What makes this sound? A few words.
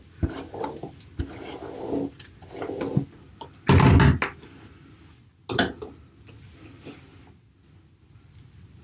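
dog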